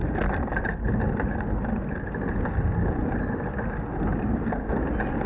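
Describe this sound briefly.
Bicycle riding noise picked up by a handlebar-mounted action camera with no protective housing: a steady rumble of tyres and wind, with sharp knocks and rattles as the bike goes over bumps.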